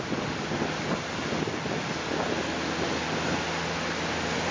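Wind buffeting the microphone over a steady hiss of wet road, with a low, steady vehicle engine drone underneath.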